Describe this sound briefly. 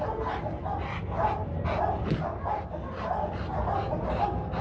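Rottweiler barking repeatedly, with panting between the barks.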